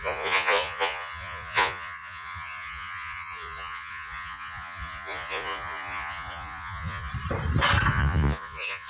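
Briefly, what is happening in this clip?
Fig pieces frying in spiced mustard oil in an aluminium kadai, sizzling steadily while a metal spatula stirs them, scraping and clinking against the pan.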